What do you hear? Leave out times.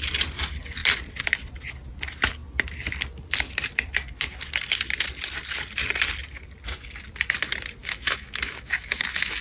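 Plastic wrapping on monkey-shaped lollipop toys being crinkled and torn open by hand, in several bursts of rustling with sharp clicks of handled plastic between them.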